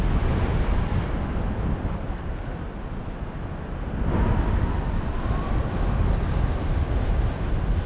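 Wind rushing over the microphone of a paraglider pilot's camera in flight: a steady roar of airflow that eases a little around two to three seconds in and picks up again about a second later.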